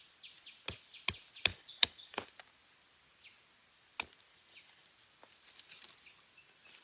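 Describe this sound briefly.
Machete chopping through slender kepompon plant stems against a wooden log, cutting them to an even length.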